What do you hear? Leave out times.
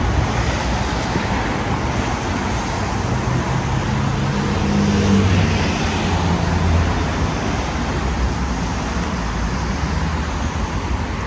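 Road traffic on a rain-wet street: car engines passing at low speed over a steady hiss.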